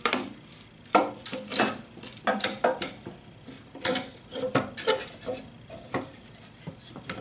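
PVC pipe dust-collector inlet being handled and fitted against a turned wooden stand: a run of irregular knocks and taps with light metal clinks from its chains and hooks, and some rubbing and scraping between them. The loudest knock comes right at the start.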